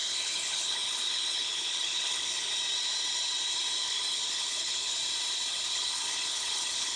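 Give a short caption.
Brazing torch flame hissing steadily as a copper refrigerant line is brazed onto a heat pump compressor, with a steady high whine beneath the hiss. The hiss shifts in tone a few times.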